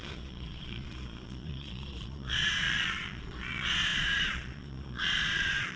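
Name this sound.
crow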